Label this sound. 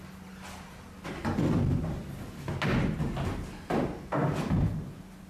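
wooden objects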